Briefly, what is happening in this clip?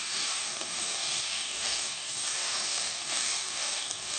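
Spinach and vegetables sizzling and steaming in a hot kadhai as a flat metal spatula stirs them: a steady high hiss with a few faint scrapes.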